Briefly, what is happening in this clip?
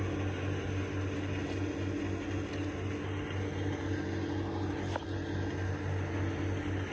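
Steady low mechanical hum of heavy machinery or engines running without change, with a constant low drone.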